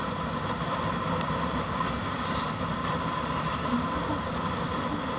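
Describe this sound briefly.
Motorcycle on the move: engine running under a steady rush of wind and road noise at the microphone.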